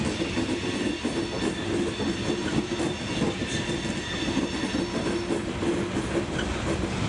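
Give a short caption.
A CSX freight train's cars rolling past close by.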